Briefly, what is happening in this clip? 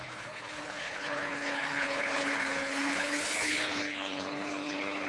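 Toyota Mark II drift car held at high revs while its tyres squeal and skid through a drift, the engine note wavering up and down with the throttle.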